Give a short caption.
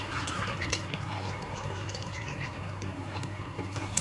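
Homemade apple cider vinegar poured in a thin stream into a plastic mesh strainer, splashing into the liquid pooled on the mesh and draining through into a plastic jug.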